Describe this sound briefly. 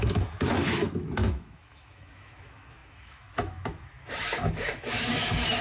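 Metal parts clank and knock together a few times.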